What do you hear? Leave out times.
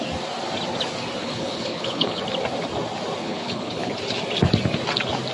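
Goat biting and chewing the flesh of a cucumber: scattered soft crunches and mouth clicks.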